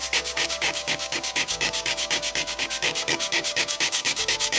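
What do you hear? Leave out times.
Plastic housing of a small SanDisk flash drive being rubbed back and forth by hand on 150-grit sandpaper.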